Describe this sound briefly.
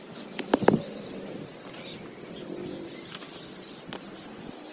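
Sharp clicks and taps of bamboo sticks and a knife being handled and knocked together, coming in quick runs.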